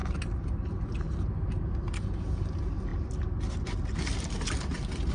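Chewing, with small clicks and scrapes of a plastic spoon in a plastic takeout container and a louder rustling scrape about four seconds in, over a steady low rumble inside a car.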